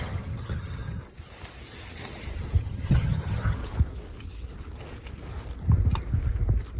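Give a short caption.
Hands rummaging through dry leaves, pine needles and pine cones on mossy rocks: faint rustling with scattered small knocks and clicks.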